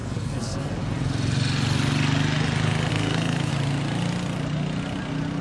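A motorcycle engine running at a steady pitch, growing louder about one and a half seconds in and then holding.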